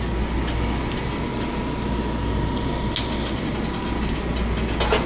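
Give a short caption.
A spatula scraping and knocking against a frying pan while an omelette is turned and folded. The knocks are scattered.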